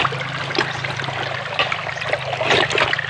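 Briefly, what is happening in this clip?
Creek water trickling, with irregular splashes and scrapes as a hand digs through mud and stones in the shallow water, searching for crabs.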